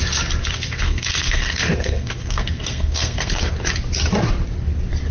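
Foil booster-pack wrapper crinkling and crackling in the hands as it is opened and the trading cards are slid out: a quick run of crackles and clicks that thins out over the last second or so.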